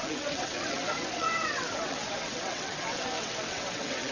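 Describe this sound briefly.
Water falling and splashing steadily in a two-tier fountain, under many people talking at once, with no single voice standing out.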